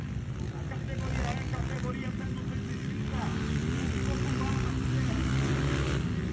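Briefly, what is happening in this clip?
Motocross dirt bikes racing, engines revving hard and easing off over and over so the pitch keeps rising and falling.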